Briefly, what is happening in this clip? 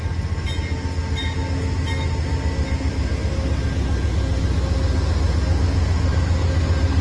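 CTrail Hartford Line diesel train pulling into the station, its low engine and wheel rumble growing steadily louder.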